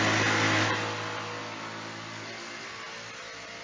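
A motor running with a steady hum over a hiss. It is loudest at the start and drops off over the first second, then holds steady.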